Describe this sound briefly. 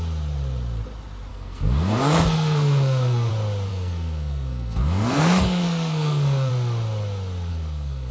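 Car engine free-revved while stationary.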